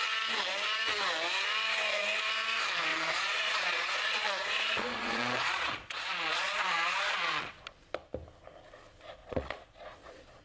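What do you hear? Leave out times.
Electric stick blender running as it minces cooked chicken breast, its motor pitch wavering up and down as the blade bites into the meat.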